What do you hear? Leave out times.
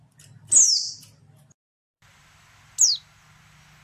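Female white-eye (pleci) calling.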